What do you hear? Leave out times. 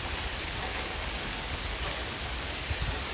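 Steady rain falling, an even hiss of drops hitting surfaces, with low rumbles swelling and fading several times.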